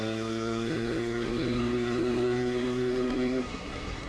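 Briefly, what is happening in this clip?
Lambretta scooter's two-stroke single-cylinder engine under way, heard from the rider's seat.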